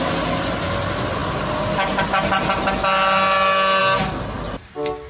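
Heavy truck engine running as a lorry passes close by. About two seconds in, a truck air horn sounds a quick string of short toots and then one long blast, the loudest sound here.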